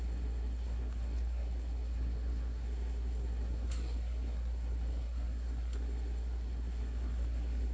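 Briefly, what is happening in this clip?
A steady low rumble that does not change, with a few faint light clicks.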